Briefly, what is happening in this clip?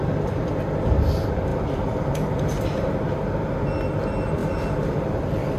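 Hot-air rework station blowing steadily while parts are desoldered from a circuit board, with a few faint clicks.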